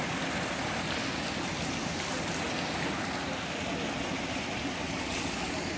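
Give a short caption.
Steady rush of flowing river water, an even hiss without breaks.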